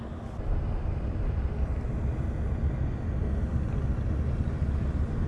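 Steady low rumble of wind buffeting the microphone, stepping up a little less than half a second in.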